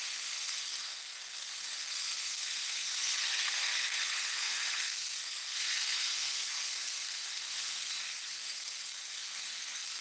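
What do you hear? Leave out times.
High-pressure jet sprinkler (rain gun) on a tall riser, throwing a long water jet with a steady hiss.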